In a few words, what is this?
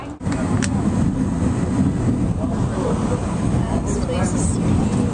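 vehicle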